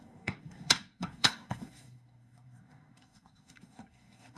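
Cardstock being handled and folded in half: a handful of sharp, crisp paper snaps in the first two seconds, then faint rustling and small taps.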